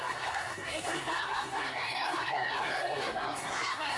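Several women's voices chattering at once, talking over one another.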